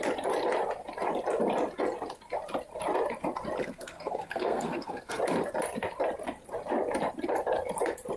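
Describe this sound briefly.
Heavy rain falling and dripping close by: a dense, uneven patter of drops splattering.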